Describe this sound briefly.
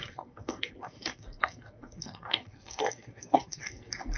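Close-miked eating sounds: wet chewing and lip smacks of chicken biryani eaten by hand, with fingers squishing through the rice and tearing the chicken, as many irregular small clicks.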